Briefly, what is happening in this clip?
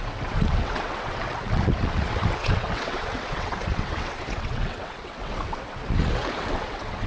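Small waves lapping and washing over shoreline rocks, with wind buffeting the microphone in repeated low rumbling gusts.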